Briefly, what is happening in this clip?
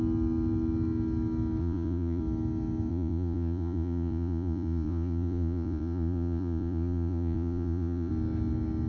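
Boeing 737-800 cabin noise in the climb after takeoff, heard from a window seat beside the engine. The CFM56-7B turbofans make a steady loud drone: a strong hum with a rumble beneath it and a stack of fainter steady tones above it.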